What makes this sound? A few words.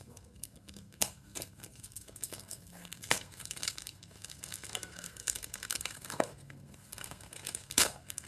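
plastic bag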